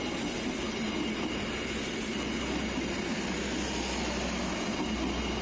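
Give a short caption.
Passenger train of stainless-steel coaches rolling past close by.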